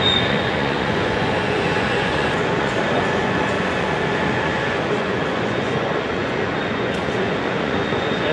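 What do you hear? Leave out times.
Railway station ambience.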